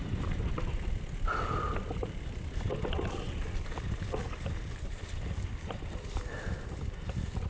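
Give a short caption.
Specialized Kenevo electric mountain bike riding fast down dirt singletrack: steady wind rush on the microphone with tyre noise, and frequent rattles and clicks from the bike over bumps.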